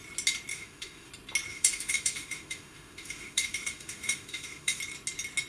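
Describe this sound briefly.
Teaspoon stirring in a ceramic cup.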